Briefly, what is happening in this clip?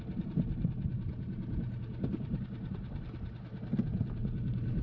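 Wind buffeting the microphone: a loud, steady low rumble that rises and falls irregularly.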